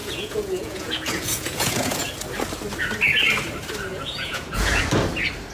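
A dove cooing softly in low, repeated coos, with a brief knock about four and a half seconds in.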